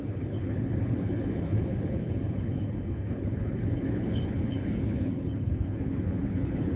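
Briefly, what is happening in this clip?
Freight wagons of a passing train rolling by close at hand: a steady, loud rumble of steel wheels on the rails.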